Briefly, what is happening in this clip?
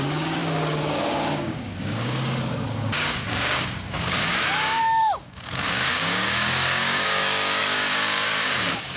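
Off-road rock buggy engine revving repeatedly under load as the buggy crawls up a rock pile, pitch swinging up and down with each blip of the throttle.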